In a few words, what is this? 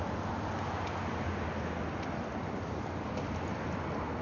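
ambient noise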